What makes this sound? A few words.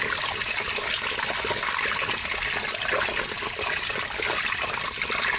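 spring water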